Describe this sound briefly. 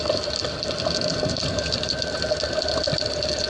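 Underwater ambience on a rocky reef: a dense, irregular crackle of sharp clicks throughout, over a steady low hum and a steady high hum.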